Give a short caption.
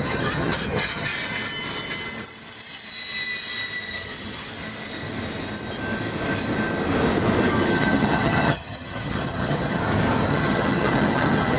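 Double-stack intermodal well cars rolling past on steel wheels, loud and steady.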